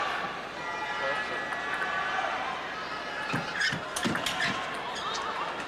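A quick table tennis exchange: four or five sharp clicks of the celluloid ball off bats and table about three and a half seconds in, over the steady hubbub of an arena crowd, followed by a short wavering call.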